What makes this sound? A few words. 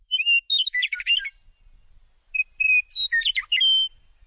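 bird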